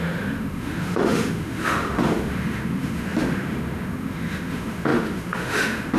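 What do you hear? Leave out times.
A man breathing hard through a set of push-ups and burpees.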